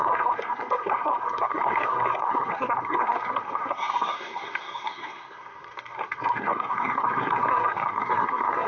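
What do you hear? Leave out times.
Scuba diver breathing through a regulator underwater.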